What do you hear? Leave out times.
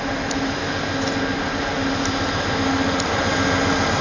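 Amtrak diesel locomotive passing at close range, its engine running with a steady hum.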